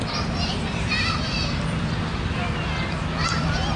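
Distant high-pitched shouts, three short bursts, over a steady low hum, with one sharp click near the end.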